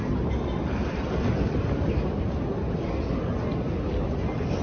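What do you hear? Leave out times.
Baby stroller rolling across an airport terminal floor: a steady rumble from the wheels and frame.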